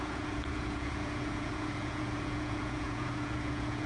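Steady low background hum with a faint held tone, and one light click a little over half a second in.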